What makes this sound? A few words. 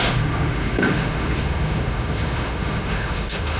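ratchet wrench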